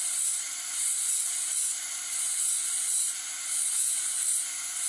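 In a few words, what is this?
grinding wheel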